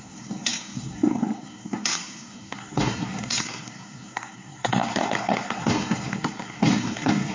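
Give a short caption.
Aerial fireworks show: shells burst in a dozen or more sharp booms at irregular intervals, each trailing off in a short rolling echo.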